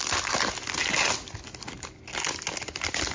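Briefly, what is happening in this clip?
Foil wrapper of a Panini Donruss Optic football card pack crinkling and being torn open, in two crackly bursts with a short lull between.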